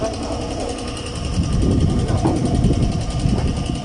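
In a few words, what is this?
motor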